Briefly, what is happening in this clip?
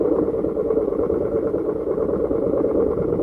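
Engine of a motorized outrigger fishing boat running steadily while underway, heard muffled through a phone microphone that is covered to keep it dry.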